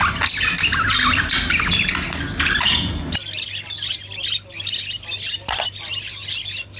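Budgerigars chirping and chattering, several birds at once, in quick high twitters that thin out about halfway through. There are a couple of sharp clicks in the second half.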